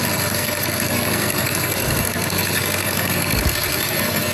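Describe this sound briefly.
Bridgeport Series 1 milling machine taking a 0.100-inch-deep cut with a roughing end mill across a metal block.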